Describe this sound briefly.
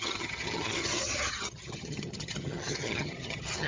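Dry leaves and debris crunching and scraping as a hand clears them out of a clogged rooftop drain opening, with wind rumbling on the microphone.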